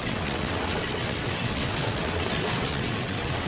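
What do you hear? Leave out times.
Freight train cars rolling past, steel wheels running on the rails with a loud, steady rush of noise.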